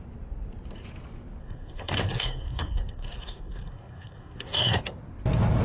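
Steel trailer safety chains and hitch hardware clinking and rattling in a few short metallic clatters, the loudest about two seconds in and another just before five seconds. A steady rush of background noise comes in near the end.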